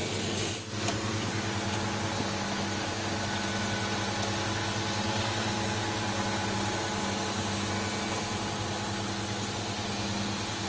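Steady drone of an idling engine, holding an even pitch, with a brief drop in level about half a second in.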